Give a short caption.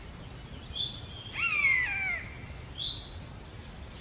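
Several songbirds calling and singing over a steady low forest rumble.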